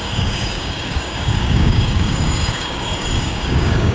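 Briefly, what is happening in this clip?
Jet aircraft running: a steady rumble with a thin, high-pitched whine above it. The sound changes abruptly a couple of times.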